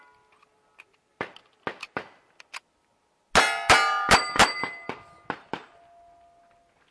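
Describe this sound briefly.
Springfield 1911 pistol shots fired in quick strings.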